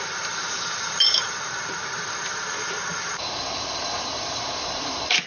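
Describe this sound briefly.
Water boiling in a saucepan with gnocchi in it, a steady hiss.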